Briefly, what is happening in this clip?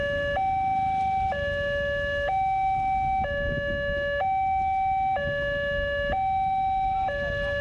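Railway level-crossing warning alarm sounding from the crossing signal's loudspeaker.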